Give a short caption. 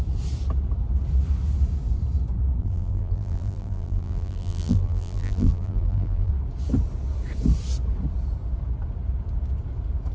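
Steady low road and wind rumble inside a Ford F-150 Lightning's cabin as it drives slowly over wet roads, with short hissing swishes now and then.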